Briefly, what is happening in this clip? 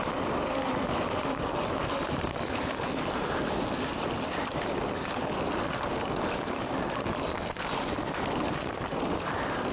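Mountain bike rolling fast along a dirt forest track: a steady rush of wind on the microphone over the tyres' rolling noise, with small rattles and clicks from the bike.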